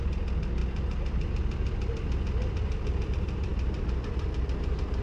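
Vintage tractor engine running close by at a slow idle, with a steady low rumble and an even knock about ten times a second.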